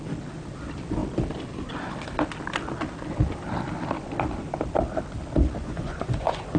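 Light, irregular clicks and taps of a plastic project enclosure being handled and its lid fitted shut, starting about half a second in.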